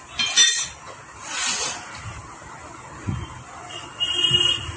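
Hand tools working on a Honda Activa scooter engine: a few short metallic scrapes and clinks, the loudest about half a second in, another near the end with a faint ring.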